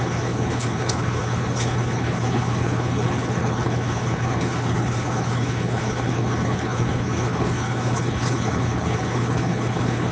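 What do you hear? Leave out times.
Steady low hum of commercial kitchen equipment, even and unchanging throughout, with a few faint clicks of a utensil as guacamole is spread on a bun.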